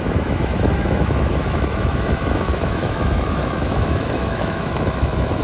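Powered paraglider's small propeller engine droning overhead, a steady faint buzz under heavy wind noise on the microphone.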